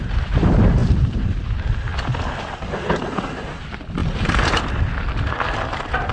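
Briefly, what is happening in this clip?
Wind noise on a body-mounted camera's microphone while a mountain bike descends a dirt trail at speed, with tyre noise on the dirt and the bike knocking over bumps.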